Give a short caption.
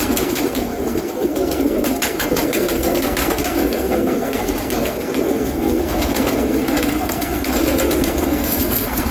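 A group of Baku broad-tailed pigeons cooing without a break, their calls overlapping, with scattered light clicks throughout.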